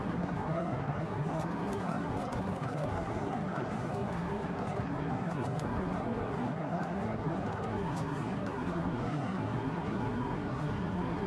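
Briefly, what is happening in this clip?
Steady cabin noise of an Airbus A350-900 airliner in cruise, the even rush of engines and airflow heard from inside the economy cabin.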